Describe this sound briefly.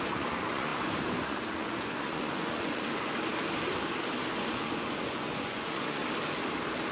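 Steady rush of city traffic and wind over the microphone of a camera on a moving bicycle, slowly getting quieter.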